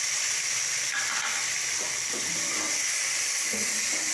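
Browned onions, ginger-garlic paste and tomatoes sizzling steadily in hot oil in an aluminium pot, stirred with a spoon, with a few short clinks and scrapes of the spoon against the pot.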